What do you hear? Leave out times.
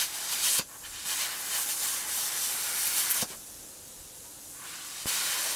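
Metal-cutting torch cutting scrap short iron: loud hiss in three long bursts that start and stop sharply, with a softer steady hiss between them.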